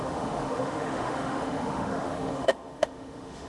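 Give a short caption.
Steady roadside noise of highway traffic and vehicle engines.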